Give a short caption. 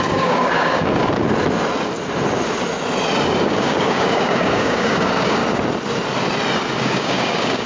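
Amtrak electric-hauled passenger train, a locomotive and stainless-steel Amfleet coaches, passing at track speed: a steady rush of wheels on rail.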